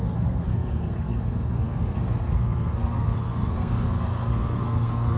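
Steady outdoor background of a faint insect chorus over a low, even hum.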